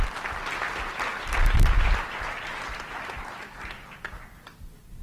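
Audience applauding, starting at full strength and fading out over about five seconds. Two heavy low thumps, one at the very start and one about one and a half seconds in, are the loudest sounds.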